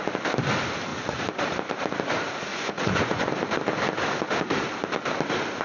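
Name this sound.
fireworks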